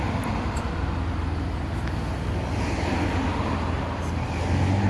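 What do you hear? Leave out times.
Sports car engines pulling away and passing in street traffic.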